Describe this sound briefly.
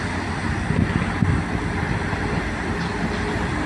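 Steady low rumble of heavy vehicle engines running.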